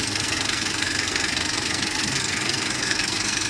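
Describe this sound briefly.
Cinemeccanica Victoria V5 35mm film projector running steadily while projecting a film, an even mechanical running noise with a low steady hum.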